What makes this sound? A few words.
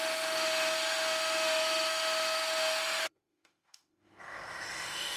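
router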